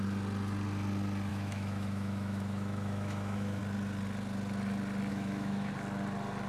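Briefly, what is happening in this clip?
Craftsman walk-behind gas lawn mower's small engine running steadily at a constant speed while being pushed across grass.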